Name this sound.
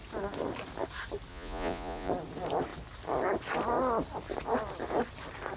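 puppy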